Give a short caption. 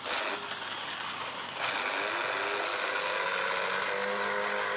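Small electric motors of Lionel model-train accessories running, with scattered clicks and rattles.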